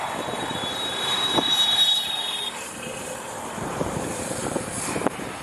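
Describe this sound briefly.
A motor vehicle engine running steadily, with a couple of sharp knocks.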